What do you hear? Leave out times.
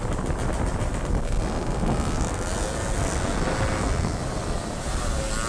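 Small two-stroke autocycle engines running at parade pace, under heavy wind buffeting on the microphone.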